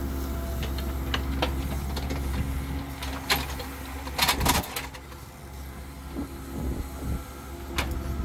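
Tracked excavator's diesel engine running steadily under load while the bucket digs wet soil for a drainage trench, with knocks and clanks from the bucket and arm. A cluster of louder clanks comes about four and a half seconds in; the engine then eases off and picks up again near the end.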